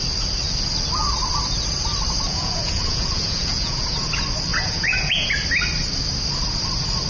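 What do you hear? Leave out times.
Bar-winged prinia calls.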